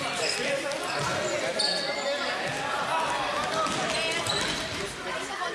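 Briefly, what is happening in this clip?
Indoor football match in a large echoing sports hall: the ball thumping off feet and the wooden floor, short high squeaks of shoes on the floor, and players' voices calling out, all ringing in the hall.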